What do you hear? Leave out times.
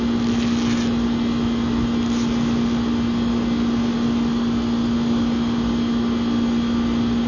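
Steady machine hum holding one constant low pitch, with an even hiss behind it.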